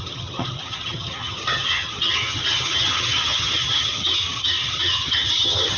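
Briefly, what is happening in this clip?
Chicken fried rice being stir-fried in a black iron wok: a metal spatula scraping and tossing the rice against the wok over a steady sizzle, with a few sharp clanks.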